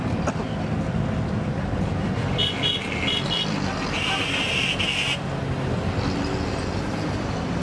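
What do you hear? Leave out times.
City traffic heard from inside a moving taxi: engine and road noise throughout.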